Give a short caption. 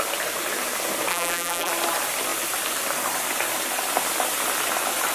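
Panzerotti frying in hot oil in a non-stick pan.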